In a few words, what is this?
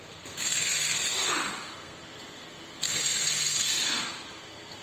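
air tool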